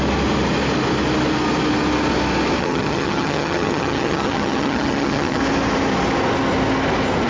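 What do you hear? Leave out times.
Heavy diesel trucks of a gas-drilling convoy (frack, sand and water trucks) rolling slowly past close by, their engines running in a loud, steady drone.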